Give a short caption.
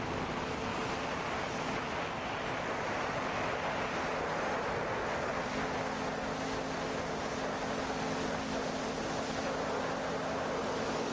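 Quadcopter drone's electric motors and propellers humming at a steady pitch, picked up by the drone's own onboard camera.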